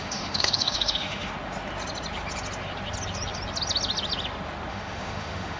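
A songbird singing two quick runs of high chirping notes, each falling in pitch, the first about half a second in and the second near four seconds in, with a few faint chirps between, over a steady background hiss.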